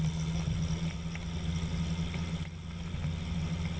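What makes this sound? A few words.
tractor engine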